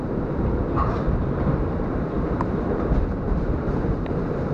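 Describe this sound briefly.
Tram running along the rails, heard from inside the cab.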